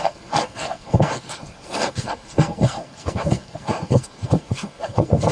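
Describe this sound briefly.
Hands kneading and squishing pizza dough in a glass mixing bowl.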